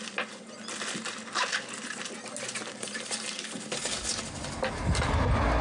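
Rustling and scattered light clicks of a bag strap and belongings being handled. About two-thirds of the way through, a low rumble comes in and grows louder.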